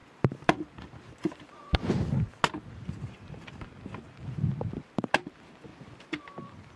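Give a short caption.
Firewood being chopped and split by hand with a short blade.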